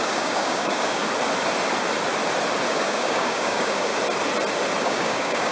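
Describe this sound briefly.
Fast-flowing stream water rushing over rocks and small cascades, a steady hiss of white water.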